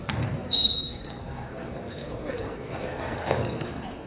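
Sneakers squeaking on a hardwood gym floor as players break from the free-throw lane into play. One loud, high squeak comes about a second in, with shorter squeaks later, amid ball bounces and voices.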